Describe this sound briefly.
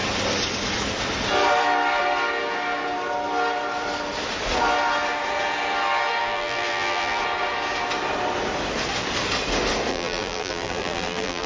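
Norfolk Southern freight locomotive's air horn sounding four blasts.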